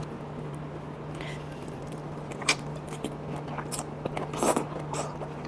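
Close-miked eating sounds: a shrimp shell being peeled, then biting and chewing of shrimp meat, with scattered wet clicks and mouth smacks, the sharpest about two and a half and four and a half seconds in. A steady low hum lies underneath.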